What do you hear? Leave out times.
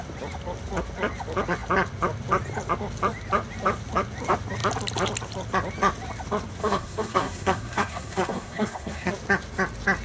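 A flock of domestic ducks quacking.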